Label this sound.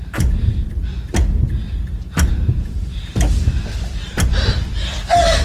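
thump, gasp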